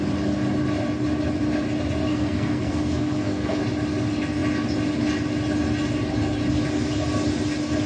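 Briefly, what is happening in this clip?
Beko WTK104121W washing machine tumbling its rinse load: the drum turns through water with sloshing over a steady motor hum.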